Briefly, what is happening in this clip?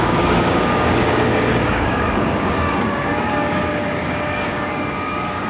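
Pierce tractor-drawn aerial ladder fire truck pulling out on an emergency call.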